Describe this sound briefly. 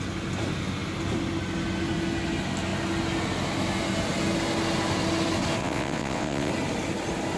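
SBB Cargo electric locomotive rolling slowly up the track.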